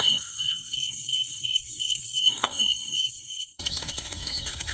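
A high chirp pulsing about three times a second over a steady high tone, with two sharp clicks. About four seconds in it cuts abruptly to a busier chirping ambience full of rapid ticks.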